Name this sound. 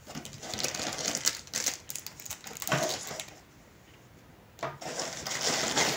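plastic packaging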